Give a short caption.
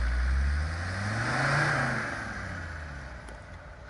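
Land Rover 4x4 engines revving under load as they climb through rutted mud and over a bank.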